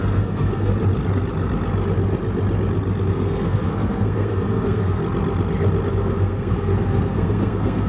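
Boat outboard motor idling steadily, a constant low hum that does not change.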